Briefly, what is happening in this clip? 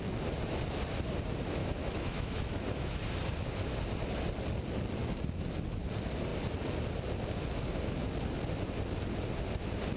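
Steady rush of airflow over a hang glider in flight, heard as loud, low wind buffeting on the microphone.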